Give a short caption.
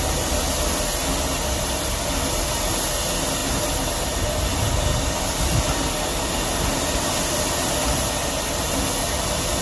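Ol49 steam locomotive standing with its train, letting off a steady hiss of escaping steam.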